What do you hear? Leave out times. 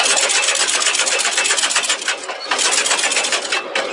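Small power hammer striking a glowing billet of forge-welded nail steel in a fast, even rhythm of blows, with a few brief breaks as the billet is moved.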